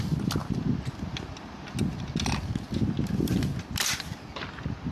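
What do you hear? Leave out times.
Rifle shots on a high-power match firing line.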